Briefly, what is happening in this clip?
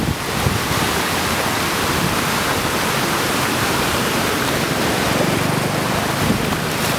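Steady rush and splash of floodwater over a road as the camera moves through it, with wind buffeting the microphone.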